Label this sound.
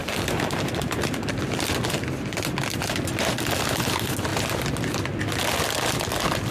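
snack bag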